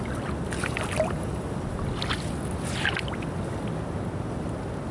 Foz do Sousa, Portugal Mapa Sonoro do rio Douro. Sousas estuary, Portugal. Douro River Sound Map
Foz do Sousa, Portugal